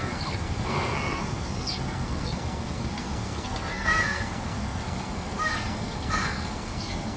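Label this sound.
bird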